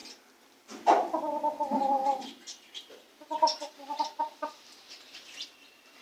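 Chickens clucking: one drawn-out call starting about half a second in, then a quick string of short clucks.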